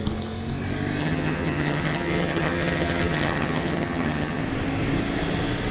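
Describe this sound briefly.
Yamaha Tracer 700's parallel-twin engine accelerating up a mountain road.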